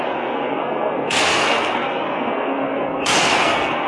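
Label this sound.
gunshot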